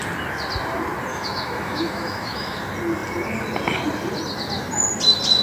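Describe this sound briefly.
Songbirds singing.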